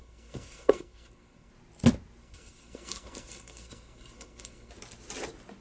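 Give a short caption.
Sealed trading-card hobby boxes being lifted out of a cardboard shipping case and set down on a table: a dozen or so irregular, sharp knocks of cardboard on the tabletop, with rustling of cardboard in between.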